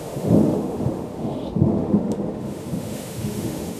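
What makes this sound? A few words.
thunder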